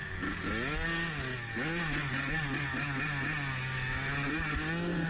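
Motorcycle engine revving up and down repeatedly, its pitch rising and falling in quick swells.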